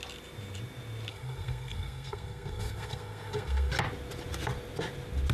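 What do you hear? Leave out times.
Handling noises on a workbench: a low rumble that comes and goes.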